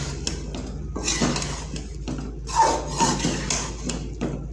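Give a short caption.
Metal spoon scraping and clinking against a steel pan while stirring thick cooked chickpeas, in clusters of strokes with short pauses between them.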